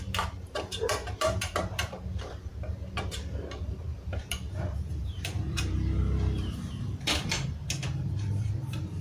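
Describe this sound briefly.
Metal spoon clinking and scraping against a small aluminium llanera as caramel is spread around its inside, in irregular light taps, with now and then the clink of a mould set down on the table.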